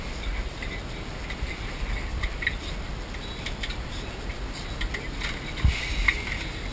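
Wooden automaton's hand-cranked mechanism turning: faint, scattered clicks and taps of wooden parts, with a sharper knock about five and a half seconds in.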